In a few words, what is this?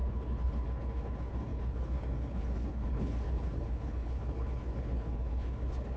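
diesel locomotive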